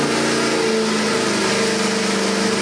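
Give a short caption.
Ford 7.3L Godzilla gasoline V8 crate engine, running naturally aspirated on an engine dyno.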